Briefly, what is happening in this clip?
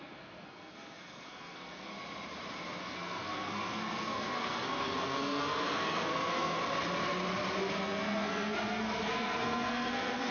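Electric S-Bahn train pulling away.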